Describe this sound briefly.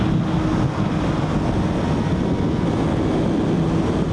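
Suzuki GSX-R1000 inline-four engine running at high speed, around 250 km/h, under heavy wind rush.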